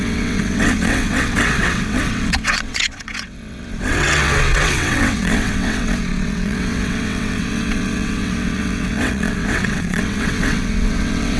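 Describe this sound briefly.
Engine of a small off-road motorbike running under way over rough ground: a steady drone that drops off briefly.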